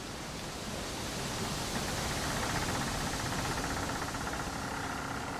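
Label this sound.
rushing noise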